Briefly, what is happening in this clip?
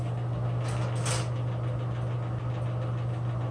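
Broan-Nutone ceiling bathroom exhaust fan running with a steady low hum, the noise that calls for a repair; its motor shaft has a lot of up-and-down play. A few light clicks come through over it.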